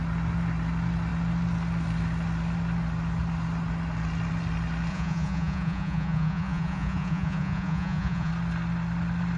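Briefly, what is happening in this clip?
Heavy engine running steadily at a constant speed: a deep, even drone that does not change.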